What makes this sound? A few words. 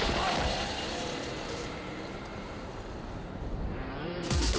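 minibike engine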